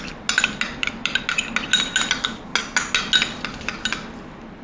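Metal spoon stirring sriracha mayonnaise in a glass jar, clinking rapidly against the glass for about three seconds before it thins out and stops.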